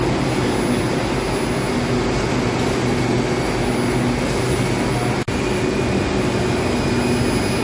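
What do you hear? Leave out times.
Electric trains at a station platform giving a steady, even hum and drone.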